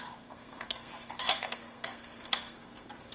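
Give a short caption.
Fingers handling a 1:18 scale model car, pressing on and rubbing at its glued rear spoiler.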